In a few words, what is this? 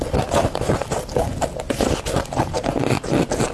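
ice chewing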